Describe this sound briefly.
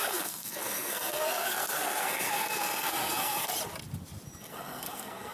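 Radio-controlled scale crawler truck's electric motor and gears whining as it crawls over dirt and rocks, the pitch wavering with the throttle.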